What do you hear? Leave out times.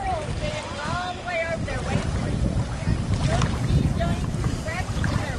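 Distant children's voices chattering and calling from a group, over a steady low rumble of wind on the microphone.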